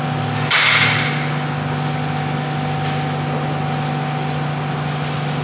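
Plastic wheelie-bin lid dropped shut with a single loud bang about half a second in, over a steady low hum.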